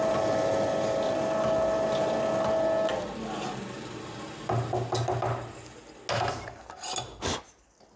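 Electric drill running steadily as it bores into plywood, the motor winding down about three seconds in. Then several knocks and clatters of the workpiece and tools being handled.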